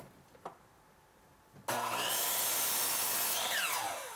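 Electric miter saw switched on about two seconds in, its motor coming up to speed as the blade cuts through a 2x4. Near the end the motor winds down in a falling whine. A couple of light clicks come before it starts.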